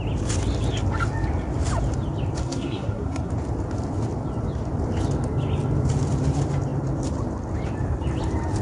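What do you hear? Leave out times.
Young guinea pigs rustling through hay and eating pellets, with many small clicks and crackles and a few short, faint calls.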